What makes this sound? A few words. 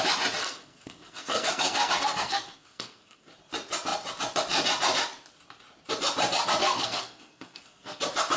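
file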